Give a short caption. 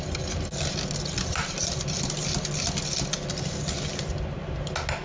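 A wire whisk stirring thick polenta, with margarine just added, in a stainless steel pot: a steady wet scraping of the whisk against the metal. A few sharp metal knocks break through.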